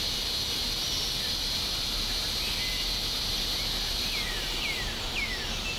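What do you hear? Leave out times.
Forest ambience.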